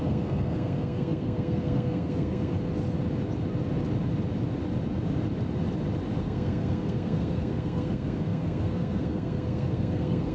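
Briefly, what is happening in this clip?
Steady cabin noise inside an Airbus A320-family airliner on approach to land: jet engines and rushing air.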